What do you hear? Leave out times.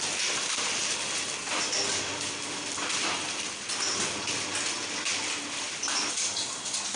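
Four side sealing packaging machine running, with a dense, irregular metallic clicking and clatter over a steady hiss.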